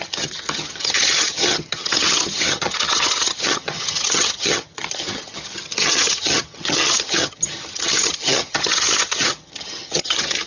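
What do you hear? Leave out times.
Fluffy white slime squeezed and pulled apart by hand, giving dense waves of crackling and tearing sounds as it is worked.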